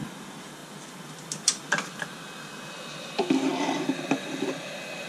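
Hot air soldering gun being handled and set back into its stand: a low thump, a few sharp clicks, then a short clattering rattle with some ringing, over a steady faint hiss.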